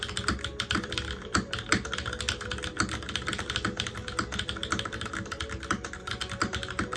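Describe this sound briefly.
Continuous typing on a custom top-mount tenkeyless mechanical keyboard (LifeZone LZ XE) with an aluminium plate, lubed and filmed Cherry MX Brown tactile switches and GMK ABS keycaps. It is a dense, unbroken stream of keystroke clacks.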